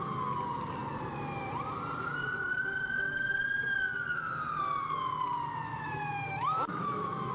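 Fire engine siren wailing: the pitch jumps up sharply and then falls slowly, several times over, above a low engine rumble.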